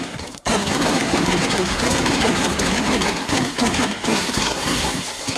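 Film soundtrack of a shootout: rapid, sustained automatic gunfire that starts suddenly about half a second in and runs almost without a break until near the end.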